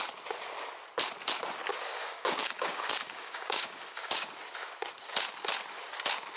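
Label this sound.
pistol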